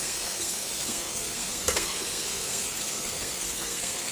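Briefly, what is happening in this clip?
Flour-coated crab pieces deep-frying in a wok of hot oil, a steady sizzle.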